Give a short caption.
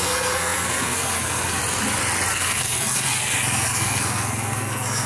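A motor vehicle's engine running steadily with road noise.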